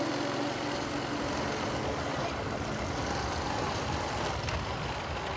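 Motorcycle engine running steadily under way, with a continuous rush of wind and road noise.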